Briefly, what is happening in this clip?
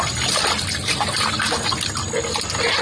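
Hands handling and rinsing fresh vegetables.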